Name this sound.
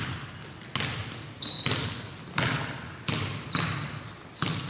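basketball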